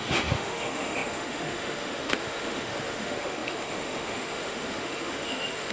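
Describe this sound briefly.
Steady wash of a stream's flowing water.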